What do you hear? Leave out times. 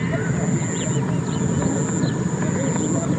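Outdoor ambience: scattered faint bird chirps over a low steady rumble.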